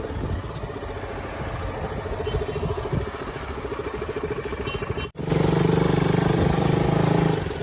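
Motorcycle engine running steadily while riding. The sound cuts out for a moment about five seconds in, and the engine comes back louder.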